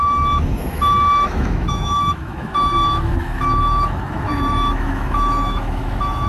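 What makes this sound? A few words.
reversing alarm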